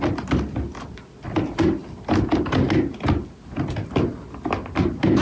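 Hard plastic brooder wall panels clicking and knocking as a section is lined up and pressed onto the pegs of the section below: a string of irregular taps and thunks, the loudest about one and a half, two and a half and five seconds in.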